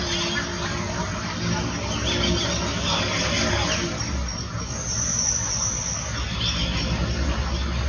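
Outdoor ambience of insects buzzing and chirping, with a brighter high-pitched buzz lasting about a second roughly two-thirds of the way in.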